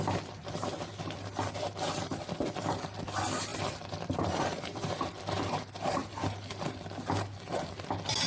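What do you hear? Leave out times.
Wooden spatula stirring a milk-and-flour white sauce in a pan, scraping and tapping irregularly against the pan.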